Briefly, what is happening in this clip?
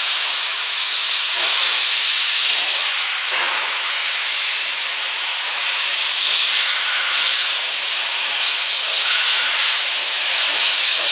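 Small steam tank locomotive pulling away with its train: steady loud steam hiss from the open cylinder drain cocks.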